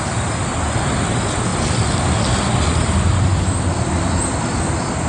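Outdoor ambience: a steady low rumble with a faint, high, continuous insect trilling, typical of crickets.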